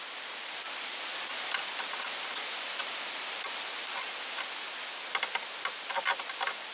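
Irregular sharp metallic clicks and taps of a wrench on the propeller nut of a model aircraft engine as the nut is worked tight, with a cluster of clicks near the end, over a steady hiss.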